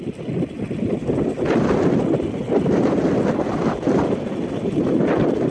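Loud wind buffeting the microphone outdoors, a dense, rough rumble of noise with no clear tone.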